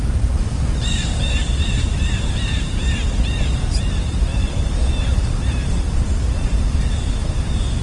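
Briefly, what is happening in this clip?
Birds chirping in short repeated calls over a steady low rumble of outdoor background noise.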